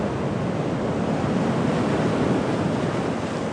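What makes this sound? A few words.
ocean waves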